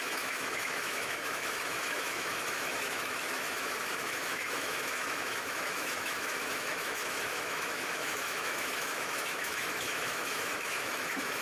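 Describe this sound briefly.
Steady rain falling: a dense, even hiss with many small drop ticks, unchanging throughout.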